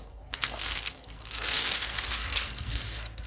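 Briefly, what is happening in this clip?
A diamond painting canvas and its clear plastic cover film crinkling as hands handle and smooth it flat.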